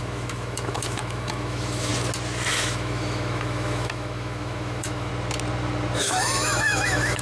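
Small clicks and taps of the plastic box-fan housing being handled, over a steady low hum. Late on comes a drawn-out, wavering, wheezy groan from a man, the loudest sound here.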